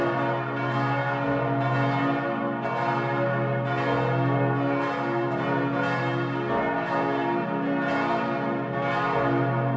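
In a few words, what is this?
church bell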